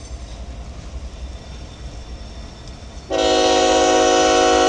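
A locomotive air horn sounds one long chord starting about three seconds in, over the low rumble of a freight train passing.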